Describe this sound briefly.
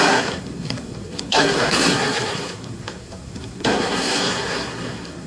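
Boots scraping and crunching across an ice-glazed driveway.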